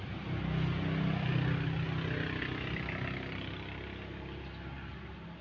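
Engine of a passing motor vehicle: a low hum that swells about half a second in and fades away over the next few seconds, over steady background noise.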